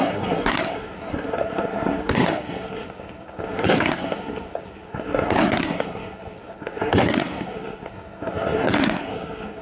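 Aerial fireworks bursting overhead: a steady series of loud bangs about every one and a half seconds, each trailing off into crackling.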